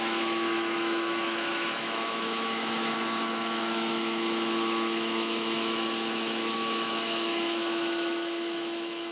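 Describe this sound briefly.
Pneumatic vacuum conveyor for plastic resin running.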